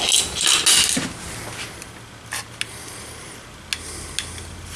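Small parts being handled on a workbench: a short cluster of clicks and rustling in about the first second, then a few faint isolated clicks over low room noise.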